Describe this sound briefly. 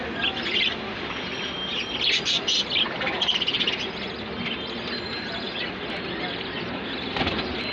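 Budgerigars chirping and warbling in short, scattered calls.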